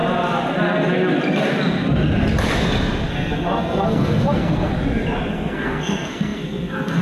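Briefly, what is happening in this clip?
Badminton rackets striking a shuttlecock in a doubles rally.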